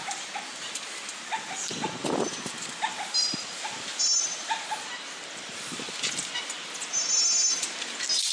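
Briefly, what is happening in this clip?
Repeated short, high-pitched animal calls, scattered throughout, over background noise with a few clicks.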